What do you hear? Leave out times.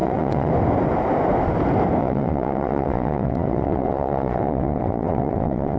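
Steady wind and road noise on a bicycle-mounted camera microphone while riding along an asphalt street: a dense, even rushing with no distinct tones.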